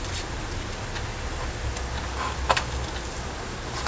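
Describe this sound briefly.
Paperback book pages being leafed through by hand, with soft page rustles and ticks.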